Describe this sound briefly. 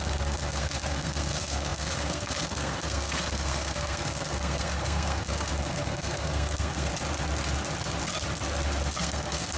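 Rice frying in a pan, stirred and turned with a wooden spatula: a steady sizzle with scattered clicks and scrapes of the spatula against the pan, over a low hum.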